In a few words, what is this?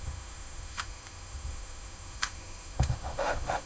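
handling noise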